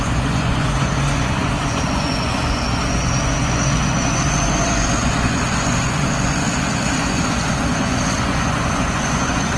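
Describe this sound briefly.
Sit Charoen rice combine harvester's diesel engine running steadily under load as it cuts and threshes rice, with a high whine that wavers slightly in pitch over the low engine hum.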